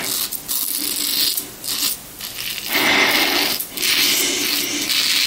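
Merkur 37C slant double-edge safety razor with a Derby blade drawn in several short strokes over a lathered cheek, cutting stubble with a faint raspy scrape. There is a brief lull between about one and a half and two and a half seconds in.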